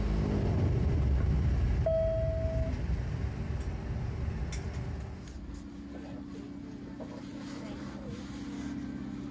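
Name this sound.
turboprop aircraft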